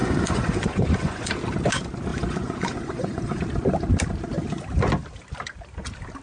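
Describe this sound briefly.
A small boat's outboard engine running at low throttle, with wind on the microphone and a few sharp knocks.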